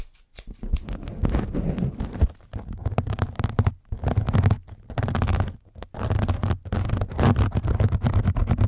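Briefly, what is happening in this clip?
A mesh scrub pad scrunched and rubbed directly on a microphone's grille.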